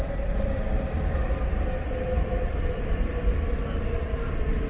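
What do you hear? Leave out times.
Interior of an E4 series double-deck Shinkansen: the low rumble of the train running, with a faint whine that slowly falls in pitch as it brakes for a station stop.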